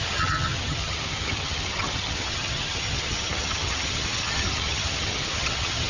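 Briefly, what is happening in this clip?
Steady outdoor background hiss.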